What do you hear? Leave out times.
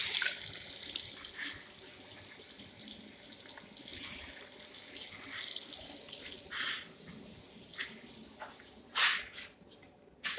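Tap water running into a small Armitage Shanks wall-mounted ceramic basin, splashing toward the drain.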